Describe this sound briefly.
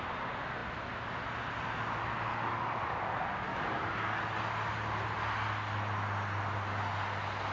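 Jet engines of a Boeing 777 wide-body twin-jet airliner on final approach and landing.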